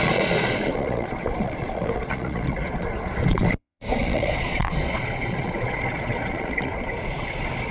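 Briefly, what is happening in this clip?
Muffled underwater water noise from scuba divers, with three long swells of bubbling as they exhale through their regulators.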